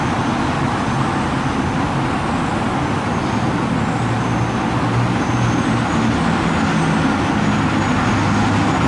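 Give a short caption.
Steady low rumble of road traffic, rising and falling slightly as vehicles pass.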